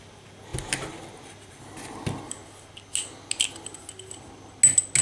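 Scattered light clicks and small metallic taps of a precision screwdriver set being handled: the slim driver handle and steel bits knocking against their plastic case. The clicks come more often in the second half, the sharpest near the end.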